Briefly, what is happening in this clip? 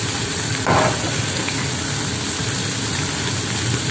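Battered pakoras deep-frying in a pan of hot oil: a steady sizzle, broken by a scattering of sharp clicks.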